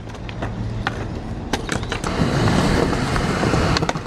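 Skateboard wheels rolling on concrete, with a series of sharp clacks of the board against the ground and ledge. The rolling grows louder for a couple of seconds in the middle.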